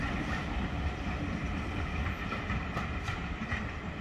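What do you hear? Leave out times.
Steam train passing: an LMS Fairburn 2-6-4 tank locomotive hauling coaches, with hissing steam and a quick regular beat.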